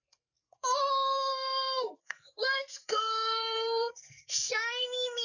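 A boy singing a few long held notes, wordless and loud, after a second of quiet; the last note bends up and then falls away.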